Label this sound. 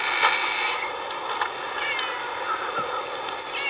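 gate latch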